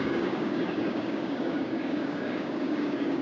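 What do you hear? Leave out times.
BNSF intermodal freight train rolling past.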